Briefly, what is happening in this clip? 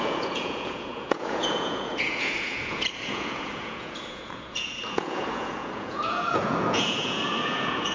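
Tennis balls bouncing and being struck on indoor hard courts.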